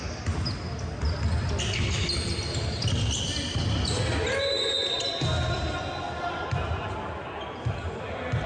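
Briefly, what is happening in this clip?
Sounds of a basketball game on a hardwood gym floor: a ball bouncing in irregular strokes, with players' voices and shouts echoing in a large hall.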